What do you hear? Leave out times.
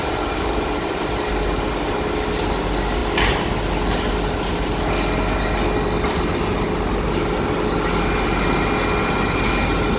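Double-deck TGV high-speed train at a station platform, its traction equipment and cooling fans humming steadily with a few steady whining tones over the noise.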